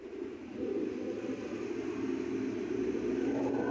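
A steady, low rushing noise of the open outdoors that starts suddenly and slowly grows louder.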